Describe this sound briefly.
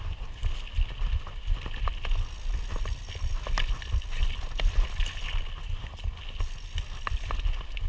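Mountain bike being ridden along a dirt singletrack, with frequent clicks and knocks as the bike rattles over the trail surface. Wind rumbles on the microphone throughout.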